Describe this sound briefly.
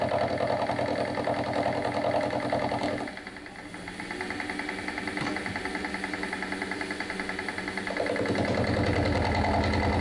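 Metalworking machine tool running steadily, with a motor hum and cutting noise as it works a metal part.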